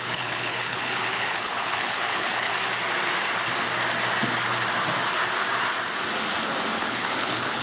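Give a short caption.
O-gauge model train running on three-rail track: a steady whirring rumble of motor and wheels with a low hum underneath and occasional clicks.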